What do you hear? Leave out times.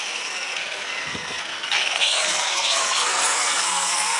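Black & Decker 14-inch corded electric string trimmer running with a high motor whine as its line cuts grass.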